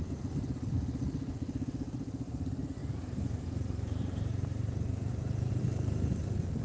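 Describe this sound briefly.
Motorcycle engine running at a steady cruise, heard from the rider's own bike.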